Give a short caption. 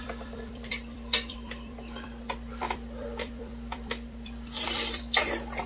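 Eating at a desk: scattered faint clicks of metal chopsticks against a stainless steel bowl, and chewing of boiled chicken meat, over a steady low hum.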